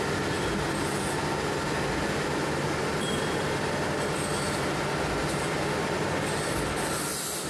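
A machine running steadily with a low rumble and a hum, with a brief hiss now and then.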